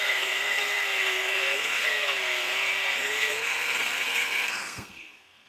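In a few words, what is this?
angle grinder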